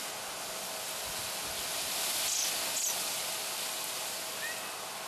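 Outdoor summer ambience with a steady high insect chirring, broken midway by two short, sharp high-pitched chirps about half a second apart and a faint short rising chirp near the end.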